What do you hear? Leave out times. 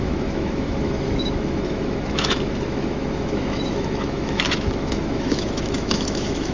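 African bush elephant browsing on a dry thorny bush, its trunk snapping and crackling twigs.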